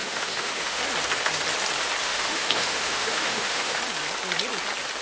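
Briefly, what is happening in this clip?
Steady rain-like noise with a low, indistinct voice speaking beneath it, with a few faint drip-like ticks: a subliminal's masked affirmation track.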